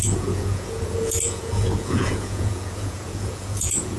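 Three faint computer mouse button clicks, spaced a second or more apart, over near silence.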